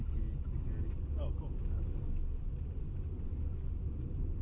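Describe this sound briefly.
Gondola cabin riding up its cable with a steady low rumble, and indistinct passenger voices in the cabin.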